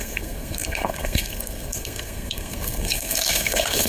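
Close-miked crunching of a bite into a sauce-glazed fried chicken drumstick, with dense crackling starting about three seconds in. Before it, scattered faint clicks.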